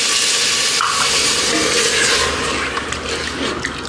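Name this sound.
sizzling pot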